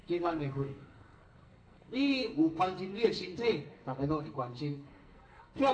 白沙屯, 苗栗縣通霄鎮 - promoted products
Temporary marketplace, promoted products
Miaoli County, Tongxiao Township, March 2017